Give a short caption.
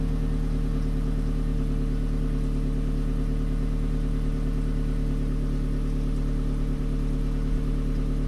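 2018 Toyota C-HR's 2.0-litre four-cylinder engine idling steadily through an HKS Legamax cat-back exhaust, heard at its dual tailpipes.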